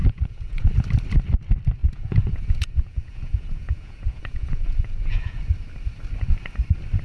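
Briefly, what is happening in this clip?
Mountain bike ridden fast down a rooty dirt trail: a constant clatter of knocks and rattles from the bike over roots and small rocks, with wind rumbling on the microphone.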